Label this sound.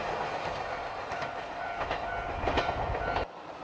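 train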